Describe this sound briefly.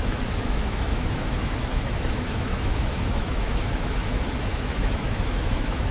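Heavy rain pouring steadily through an open front door.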